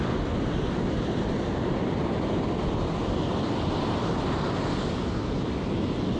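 Ocean surf breaking and washing up a sandy beach, mixed with wind rumbling on the microphone: a steady, loud rush.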